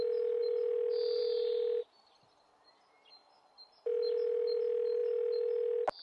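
Telephone ringing tone heard down the line: two steady rings of about two seconds each, two seconds apart. A sharp click cuts off the second ring.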